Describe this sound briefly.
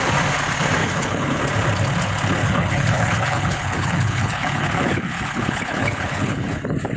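Mahindra Major Jeep's diesel engine running under way, heard from inside the open-sided cab with road noise.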